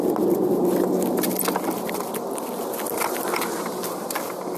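A bayonet blade cutting and digging into a block of ballistic gel to free the spent slug and buckshot pellets: soft, irregular cutting sounds with scattered sharp clicks.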